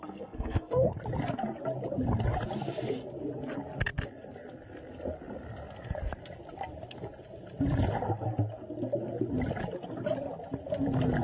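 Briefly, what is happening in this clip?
A loud, low animal-like roaring sound with a wavering pitch.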